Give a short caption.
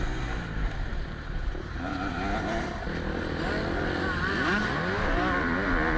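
Motocross bike engine racing, its pitch rising and falling again and again as the throttle is opened and closed, with a steady low rumble underneath.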